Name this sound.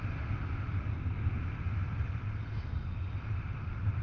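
wind noise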